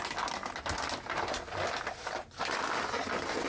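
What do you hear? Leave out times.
Plastic anti-static bag crinkling and rustling as a motherboard is pulled out of it. The crackling runs almost without a break.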